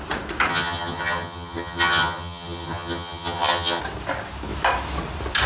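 A blue plastic feeder bucket is unhooked from a goat pen's wire panel: a string of irregular knocks and rattles, with the loudest clatter near the end.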